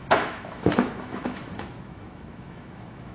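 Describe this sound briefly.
A cardboard shipping box being opened by hand, its packing tape torn off and flaps pulled open.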